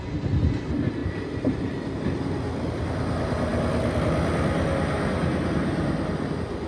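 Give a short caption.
Diesel railcar train passing close by.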